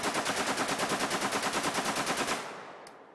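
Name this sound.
rifle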